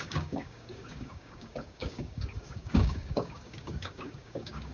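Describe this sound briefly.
Sea water lapping and slapping against the hull of a small drifting boat, in irregular small splashes.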